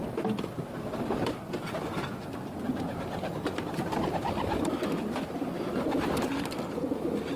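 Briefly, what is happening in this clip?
Domestic pigeons cooing steadily, a continuous low murmur from several birds at once, with a few sharp clicks in between.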